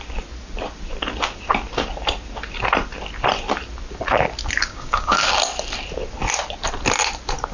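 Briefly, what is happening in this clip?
A person biting into and chewing crisp churros, many sharp, irregular crunches following one another.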